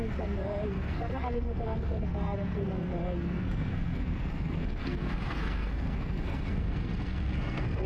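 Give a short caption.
Steady low rumble of a motorcycle riding in traffic, its engine mixed with wind on the microphone.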